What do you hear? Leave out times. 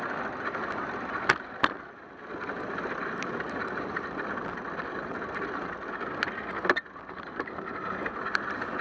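Bicycle riding on wet pavement: a steady hiss of tyres on the wet road and air rushing past the mounted camera, broken by a few sharp knocks as the bike and camera jolt over bumps.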